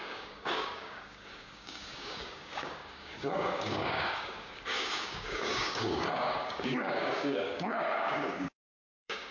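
A man breathing hard in a string of short, forceful huffs and grunts, about one a second, as he psyches up and rocks a pair of 60 kg dumbbells up from his knees to start a heavy incline dumbbell press.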